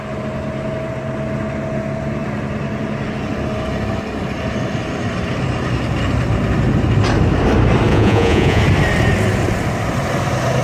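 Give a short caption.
Tractor engine running under load while pulling a round baler through rice straw, with a steady whine over the engine drone.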